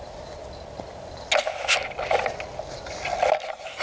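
Handling noise from the camera being picked up and moved: a series of sharp knocks and bumps starting about one and a half seconds in, the loudest a little after halfway and a pair near the end.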